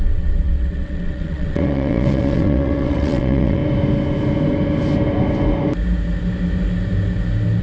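De-icing vehicle's engine and fluid pump running steadily as de-icing fluid is sprayed from the boom nozzle onto an airliner's wing. About two seconds in the sound changes abruptly to a steadier hum with two clear tones, heard from inside the operator's cab. It switches back to the outside rumble near six seconds.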